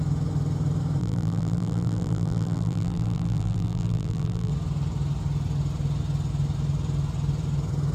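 Semi truck's diesel engine idling, a steady low hum.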